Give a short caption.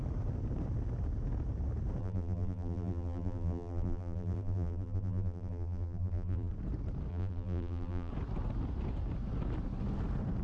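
Lotus Elise 111S's Rover K-series four-cylinder engine driven hard around a race track, mixed with heavy wind noise on the onboard microphone.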